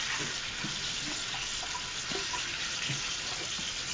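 Kitchen tap running steadily into a sink as strawberries are rinsed by hand in a plastic colander, with small knocks and splashes from the fruit and colander being handled.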